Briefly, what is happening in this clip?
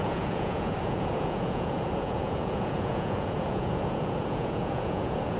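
Steady rushing of fast-flowing water, loud and even, with no rise and fall of waves.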